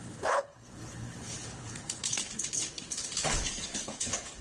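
A dog gives one short bark that is cut off abruptly. After that come scattered clicks and rustling from the camera being carried about.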